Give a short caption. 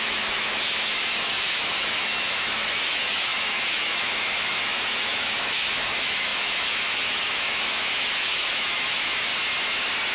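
Railroad tamping machine running loud and steady at work on the track: an unmanned drone tamper's engine and tamping gear make one constant, dense din with a low steady hum underneath.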